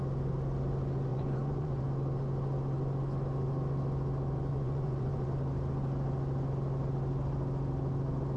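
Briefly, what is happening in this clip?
Helicopter engine and rotor heard from inside the cabin.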